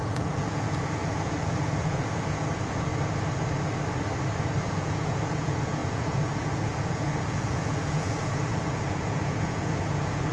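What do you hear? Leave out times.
Steady low hum inside a stationary car's cabin, with the engine idling and the air conditioning running.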